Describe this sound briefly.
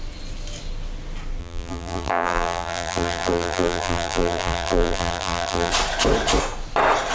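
Chef's knife rapidly chopping parsley on a wooden cutting board.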